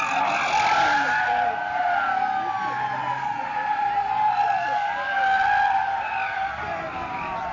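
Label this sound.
police siren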